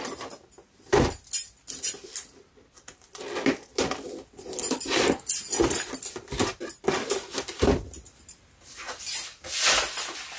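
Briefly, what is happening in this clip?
Brown paper bag being handled and folded, crinkling and rustling in irregular bursts, with metal bangle bracelets clinking together on the wrist.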